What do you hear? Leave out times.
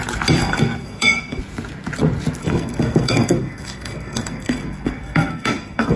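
Plastic stirrer scraping and clicking against a glass bowl while mixing Elmer's glue, confetti and activator into slime as it thickens, with many irregular sharp taps.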